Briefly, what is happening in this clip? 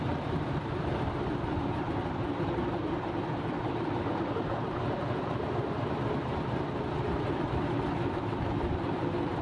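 Diesel engine of a 153 hp Walker rail motor power unit running steadily, its note wavering slightly up and down.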